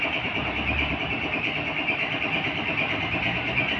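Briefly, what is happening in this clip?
Pressure washer running steadily, its motor and spray making a dense hiss-like whine.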